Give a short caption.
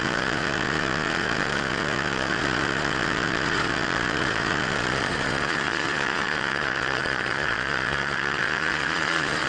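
Sky Hawk 66cc two-stroke motorized-bicycle engine running while riding, its engine speed rising and falling a few times.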